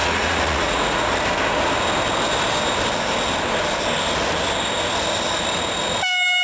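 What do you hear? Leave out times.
Electric freight train.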